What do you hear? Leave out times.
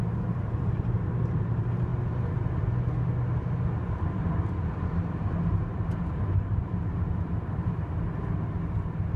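Steady low rumble of engine and road noise inside a moving car's cabin.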